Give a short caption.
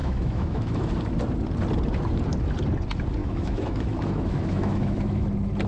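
Jet-drive outboard motor on a jon boat running.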